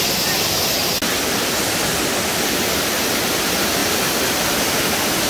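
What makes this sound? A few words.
rushing water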